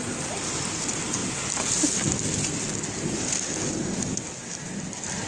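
Steady rain falling on a wet street: an even hiss with many small drop ticks.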